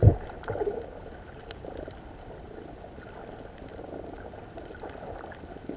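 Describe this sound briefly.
Underwater sound picked up by a submerged camera.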